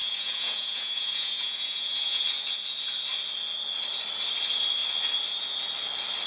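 A steady, loud high-pitched hiss.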